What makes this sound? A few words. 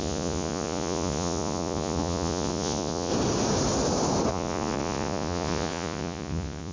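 ocean surf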